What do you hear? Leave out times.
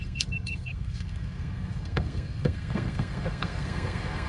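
Metal pot and utensils clinking and knocking as boiled octopus is lifted out of the pot, over a steady low rumble.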